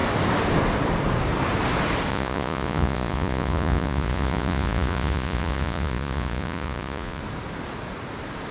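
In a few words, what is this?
ocean waves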